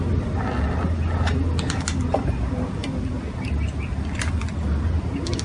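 Scattered light clicks and taps of handling: a spray gun set down on a wooden plank and a small turntable turned, over a steady low hum.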